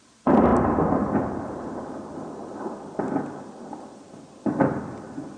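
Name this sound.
explosion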